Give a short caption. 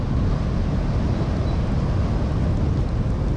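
Road and traffic noise heard from a moving bicycle, with a steady low rumble.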